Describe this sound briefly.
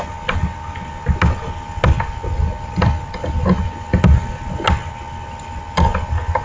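A series of irregular knocks and clicks with dull thuds: a pen drive being pushed into a computer's USB port by hand, knocking against the casing.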